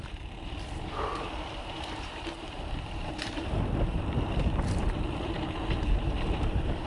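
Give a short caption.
Mountain bike descending a rough trail: continuous wind rush on the microphone with rattling and scattered sharp knocks from the bike over the ground.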